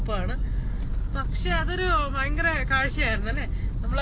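A woman talking over the steady low rumble of road and engine noise inside a moving car's cabin.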